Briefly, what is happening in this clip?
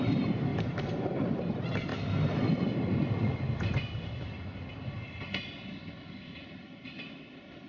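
Siemens Desiro diesel multiple unit sounding its horn.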